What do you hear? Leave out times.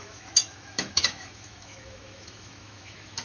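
Wire skimmer and perforated steel spoon clinking against an aluminium kadhai and against each other as fried potato strands are lifted out of the oil. The sound is scattered light metallic taps.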